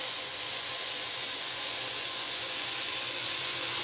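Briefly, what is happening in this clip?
Graco HVLP turbine paint sprayer running, with a steady hiss of air rushing from the spray gun over a steady whine.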